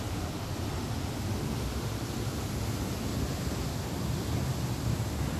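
Tall waterfall pouring down close at hand: a steady, even rush of falling water.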